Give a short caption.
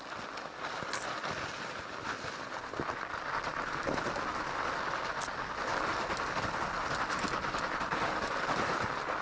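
Studded fat-bike tires rolling and rattling down an icy, snowy trail.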